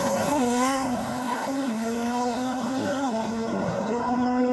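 Drag car's engine at full throttle during a run down the strip, a steady high-revving tone that steps down in pitch three times, at the gear changes.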